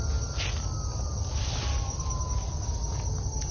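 Steady, high-pitched insect chorus over a low rumble.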